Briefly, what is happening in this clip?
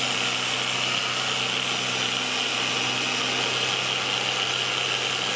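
Small handheld electric polisher with a pad working a plastic headlight lens: a few knocks as it is set against the lens.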